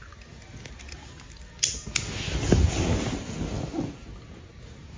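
A few soft clicks, about two seconds in, and light rustling over quiet room tone.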